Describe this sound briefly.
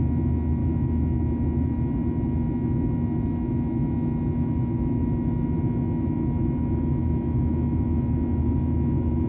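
Steady cabin drone of a Boeing 737-900ER climbing after takeoff, its CFM56-7B turbofans running at climb power, heard from inside the cabin as a constant hum and rumble.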